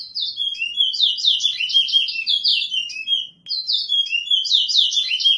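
A songbird singing two long, fast phrases of rapid falling notes, with a short break about three seconds in.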